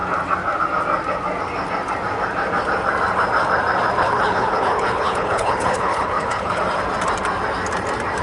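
Tinplate toy train running on metal three-rail track: a steady whirring rumble from the motor and wheels, dipping slightly in pitch midway and rising again, with light clicking over the rail joints.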